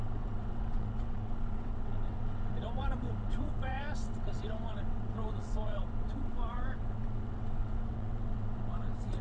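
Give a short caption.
John Deere 7810 tractor's six-cylinder diesel engine running steadily under load while pulling a five-bottom moldboard plow.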